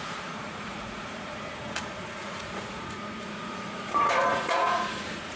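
Two sharp metallic clanks close together, about four seconds in, each leaving a short ring, with a few light clicks around them over a steady shop hum. The clanks come from metal parts being knocked while the intercooler is fitted to its lower mounting bracket.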